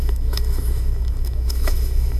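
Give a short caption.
Small scattered clicks and scrapes of metal tweezers and a steel pry tool picking at the edge of a laptop LCD panel to catch its adhesive pull-strip.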